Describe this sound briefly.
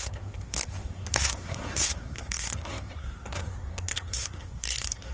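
Socket ratchet clicking in repeated short bursts as it swings back and forth, backing a 10 mm nut off a GDI high-pressure fuel pump slowly, one turn at a time, against the pump's spring pressure.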